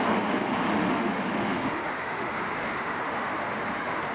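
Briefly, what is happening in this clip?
Dense, steady rattling of many plastic ball-pit balls churned by children wading through them.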